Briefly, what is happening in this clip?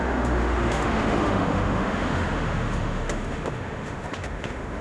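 A car passing on the street.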